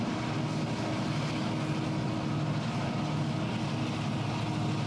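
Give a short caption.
Diesel freight locomotives working a long train, their engines making a steady drone that holds throughout.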